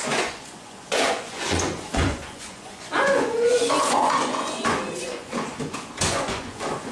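Knocks and clatters of things being moved around in a kitchen cabinet during a search, several separate knocks, with a voice briefly in the middle.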